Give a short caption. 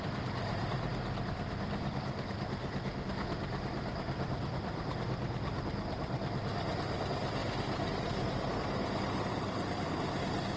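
Several ALCO-type diesel locomotives working in multiple at the head of a heavy freight train, their engines chugging with a rhythmic low beat.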